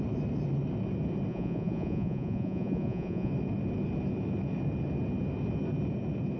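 Loud, steady cabin noise of a Boeing 787 Dreamliner airliner in cruise: an even engine and airflow rumble. A thin steady high tone sits above it and cuts off just before the end.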